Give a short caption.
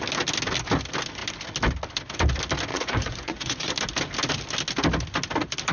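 Hailstones pelting a truck's roof and windshield, heard from inside the cab: a loud, dense, unbroken clatter of hits with no let-up.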